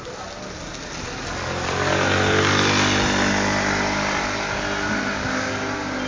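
A small motorbike engine running as it passes close by, getting loud about one and a half seconds in and holding a steady note after.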